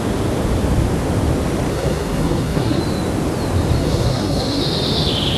Soundscapes > Nature
Quiet forest ambience recorded
Recorded with MKH8040 and MixPRE 6 II. Looking for feedback because to me this sounds very hissy. Is it something wrong with my gear or setup or this the best this setup can do? Thanks!